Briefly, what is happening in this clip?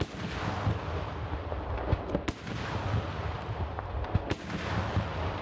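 Daytime fireworks.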